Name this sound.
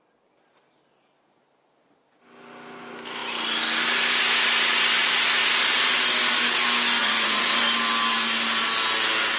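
power tool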